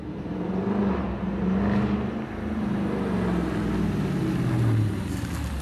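Dodge Challenger's engine running as the car pulls slowly forward, its note rising and falling with light revs.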